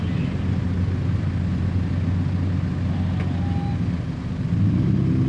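Car engines idling at a drag strip start line, a steady low running note that revs up in pitch near the end.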